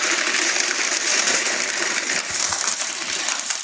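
Vitamix blender running at low speed, crushing ice into a milkshake-thick drink. It starts at once and cuts off suddenly just before the end.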